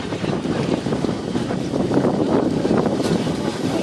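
Steady rushing noise of wind buffeting the microphone, mixed with the hiss of spray from a cable-towed wakeboard skimming across the water.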